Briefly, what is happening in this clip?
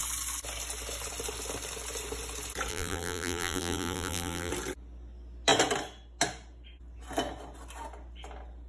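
Kitchen handling sounds.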